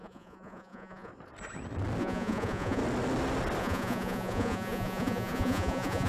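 Electric motor and propeller of an RC Corsair model plane throttling up about one and a half seconds in, then running steadily at high power for takeoff: a loud, steady hum over a rushing noise on the onboard camera's mic.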